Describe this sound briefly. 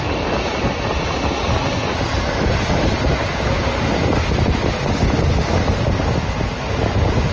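Jet airliner running on the ground.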